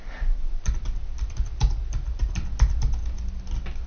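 Typing on a computer keyboard: a quick, irregular run of key clicks that starts about half a second in.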